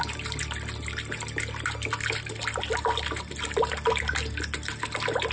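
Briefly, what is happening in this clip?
Water poured from a plastic bottle into a stainless steel pressure cooker, splashing and trickling onto the pork ribs and the pot's bottom.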